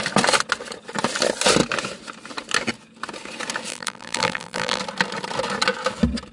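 Stiff clear plastic blister packaging being handled: irregular crinkles and sharp clicks and snaps of the plastic, with a few louder clicks spread through.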